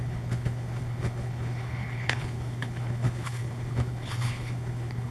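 Pages of a CD album's photo book being handled and turned: a sharp tick a little past two seconds in, then two short paper rustles, over a steady low hum.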